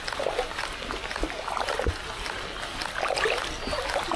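Light rain: scattered raindrops landing in irregular sharp ticks over a faint hiss.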